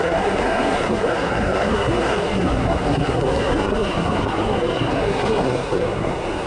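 R160B subway train running, a steady rail rumble with a single clack about three and a half seconds in and a faint high whine in the second half.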